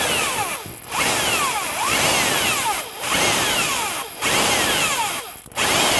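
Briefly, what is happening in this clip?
Black & Decker cordless drill spinning a 5/8-inch paddle bit into the plastic lower dash trim panel.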